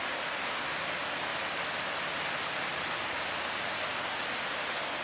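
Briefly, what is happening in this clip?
Yellowstone River running fast over shallow riffles, a steady rush of water.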